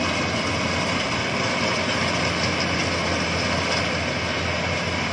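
Yanmar YH850 rice combine harvester's diesel engine and threshing machinery running steadily under load while harvesting, a constant low hum with an even mechanical din above it.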